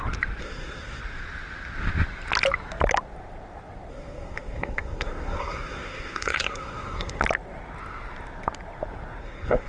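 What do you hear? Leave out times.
Shallow river water sloshing and gurgling around a camera held at and just under the waterline.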